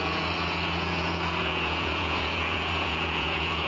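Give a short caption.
Diesel tractor engine running steadily, with a fast, even low throb.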